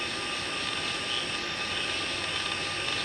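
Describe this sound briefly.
Evening forest insect chorus: a dense, steady drone of several held high tones.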